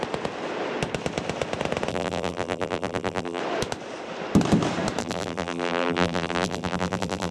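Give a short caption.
Many machine guns firing at once in a continuous, overlapping clatter of automatic fire.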